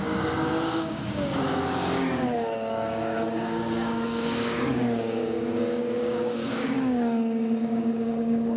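Race car engines running at high revs as the cars pass one after another on a wet track, tyres hissing through the spray. The engine note falls twice, about two seconds in and again about seven seconds in, and holds steady in between.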